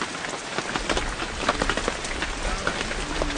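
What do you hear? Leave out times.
Light rain pattering: a steady hiss full of irregular sharp drop ticks close to the microphone.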